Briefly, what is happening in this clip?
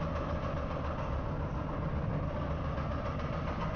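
Steady low mechanical drone and rumble filling an empty underground metro station.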